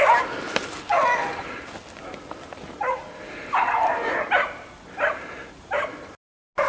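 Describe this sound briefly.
A pack of dogs barking together in the woods, many voices overlapping.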